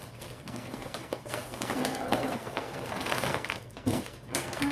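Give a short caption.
Plastic packaging and wrapping crinkling and rustling as wrapped clothing is handled and pulled out of a box.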